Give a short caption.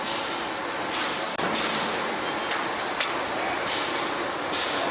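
Automatic croissant production line running: a steady mechanical din with sharp clacks coming at frequent, uneven intervals.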